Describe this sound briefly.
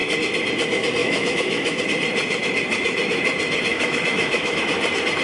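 Little Engines 2-6-0 live steam locomotive running steadily along the track, with a fast, even beat.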